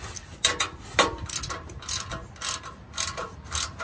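Small metal bolts and fasteners clicking and tapping as they are handled and fitted by hand at a car's fog light mount: about a dozen irregular light clicks, the sharpest about a second in.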